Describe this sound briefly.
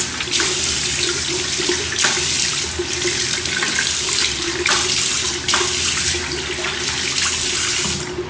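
Bathroom sink faucet running while lathered hands rinse and splash under the stream.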